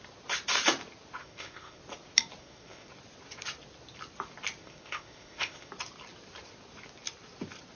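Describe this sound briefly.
Close-miked chewing and biting of ramen noodles and vegetables: soft wet mouth clicks with crisp crunches here and there.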